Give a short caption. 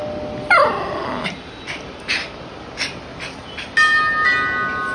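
A sequence of sounds played back to a dog.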